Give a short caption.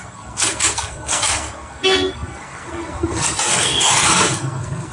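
Repeated metallic clicks and knocks of a Honda Activa's finned cylinder barrel being handled and slid down its studs onto the engine. Street traffic noise runs in the background.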